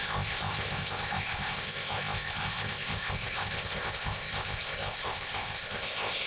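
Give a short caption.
Workshop machinery running with a continuous fast metallic clatter of small sheet-metal screw shells.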